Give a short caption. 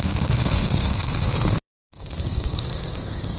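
Open wood fire of pine brush, pallet boards and split logs burning, with faint crackling and hiss.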